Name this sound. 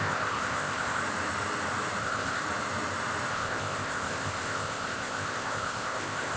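background noise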